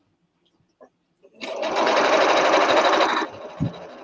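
Electric sewing machine stitching: a fast, steady run of stitches starts about one and a half seconds in, stays loud for about two seconds, then carries on more quietly.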